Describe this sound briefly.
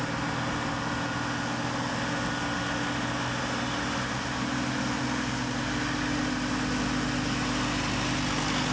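Diesel engine of a loaded Hino 500 tandem-axle truck running at steady revs as the truck moves past.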